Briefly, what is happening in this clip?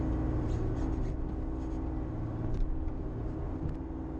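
Bobcat E35i mini excavator's diesel engine running steadily under working load inside the cab as the bucket digs and moves dirt.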